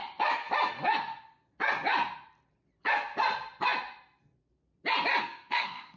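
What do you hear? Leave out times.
Siberian Husky puppy barking, about sixteen short, sharp, high-pitched barks in quick bunches of two to four: protest barking at an older dog that has taken its toy.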